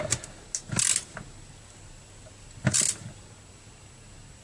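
Hand nut driver being twisted hard on the ignition module screws of a Partner 352 chainsaw, final tightening. A few light clicks at the start, then short scraping bursts about a second in and again near three seconds.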